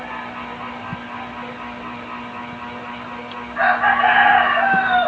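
A rooster crowing once about four seconds in, a single call of under two seconds that drops in pitch at the end, over a steady low hum.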